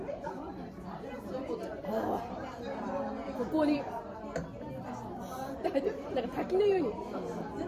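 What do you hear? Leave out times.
Chatter of several people talking at once in a restaurant dining room, a steady mix of overlapping voices.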